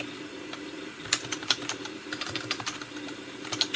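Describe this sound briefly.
Computer keyboard being typed on, the keystrokes coming in short irregular bursts with pauses between them, over a steady low hum.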